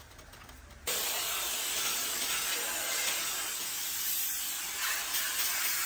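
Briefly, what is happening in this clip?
Compressed-air blow gun hissing loudly as it blows cleaning diesel off a washed metal engine part.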